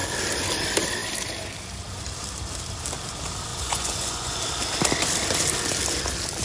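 Redcat Gen8 Scout II 1/10-scale RC crawler driving over dry leaf litter, its tyres crackling through the leaves.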